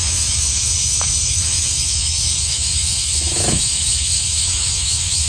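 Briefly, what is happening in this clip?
Steady hiss of insects in the summer grass with a low wind rumble on the microphone.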